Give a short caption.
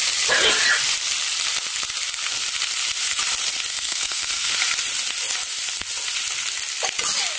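Freshly washed, still-wet moringa (drumstick) leaves sizzling in hot oil in a kadai, with a spoon scraping and clicking against the pan as they are stirred.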